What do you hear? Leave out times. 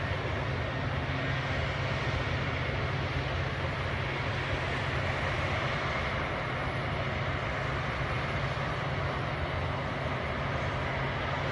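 Crawler bulldozer diesel engine running steadily while the dozer pushes soil, heard as an even low drone with a rough, noisy edge.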